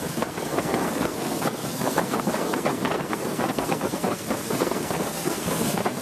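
Fast-flowing floodwater rushing around a half-submerged bus, with wind buffeting the microphone in a steady, fluttering rush.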